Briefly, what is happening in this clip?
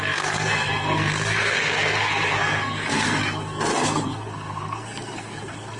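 JCB 3DX backhoe loader's diesel engine running steadily beside a red Mahindra tractor.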